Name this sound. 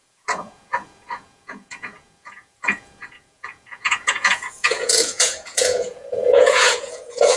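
hand tools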